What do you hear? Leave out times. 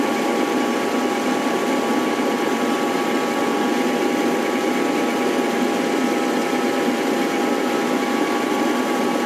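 A power tool's motor running steadily, a constant whine of several fixed pitches over a rushing noise.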